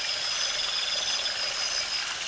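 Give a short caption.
Repeated calls of night animals over a steady hiss.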